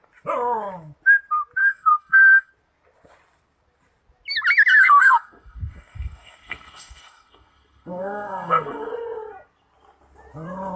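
Black-naped oriole calling: nasal, falling mew-like calls at the start, near the end and once more at the very end, a run of five clear whistled notes about a second in, the last one held longest, and a loud harsh descending call a little past the middle.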